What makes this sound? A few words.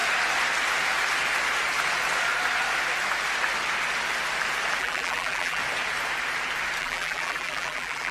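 applause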